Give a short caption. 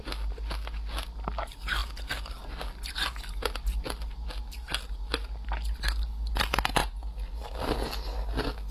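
Close-up crunching as a person bites into and chews frozen blocks of compressed shaved ice, a dense run of crackling crunches.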